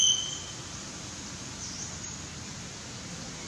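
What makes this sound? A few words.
squeal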